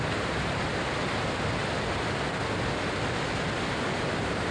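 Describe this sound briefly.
Steady rushing noise of wind and water, with a faint low steady hum underneath.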